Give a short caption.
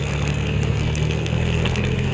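Sport motorcycle engines running as a group rides along, heard close up from a camera mounted on one of the bikes.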